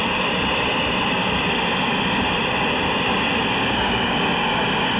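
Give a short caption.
Handheld gas torch running at full flame as it heats glass on a blowpipe: a loud, steady rush of burning gas, with no change in level.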